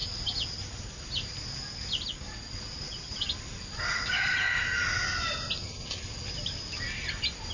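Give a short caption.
Young domestic chicks peeping.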